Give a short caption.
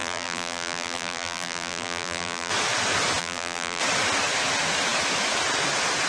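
Steady hiss of rushing water from the river running high.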